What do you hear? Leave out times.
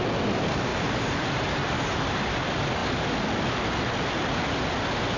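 A coupled E6-series Komachi and E5-series Hayabusa Shinkansen passing through the station at speed without stopping.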